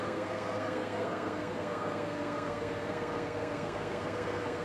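A warning beeper sounds a regular run of short beeps, a little under two a second, over a steady low engine drone.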